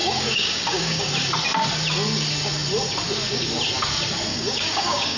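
Chickens clucking in short, scattered calls over a faint low hum, with one sharp knock about one and a half seconds in.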